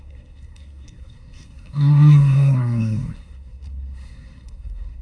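A man chewing a big bite of Reuben sandwich. About two seconds in he gives a loud, drawn-out closed-mouth "mmm" of enjoyment that falls in pitch at the end, over a steady low hum.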